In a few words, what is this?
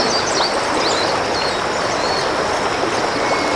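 rain and river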